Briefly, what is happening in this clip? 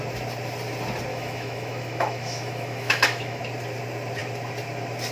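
Kitchen clatter.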